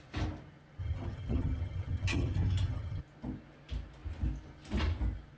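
Irregular knocks and bumps as a kitten's paws and body strike the top rail of a shower cabin while it scrambles round after its own tail. The loudest knock comes a little under two and a half seconds in.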